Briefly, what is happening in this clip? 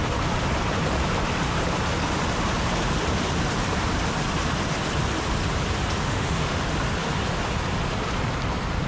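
Steady, loud rushing noise with a heavy low rumble, unbroken throughout.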